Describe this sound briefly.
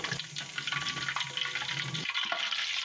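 Potato balls deep-frying in a wok full of hot oil, the oil sizzling.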